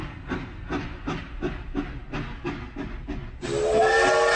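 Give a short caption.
Steam locomotive working.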